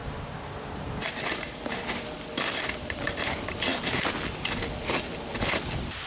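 Radius hand weeder's metal blade scraping and slicing through dry, crumbly soil around weeds: a quick, irregular run of scrapes that starts about a second in and stops shortly before the end.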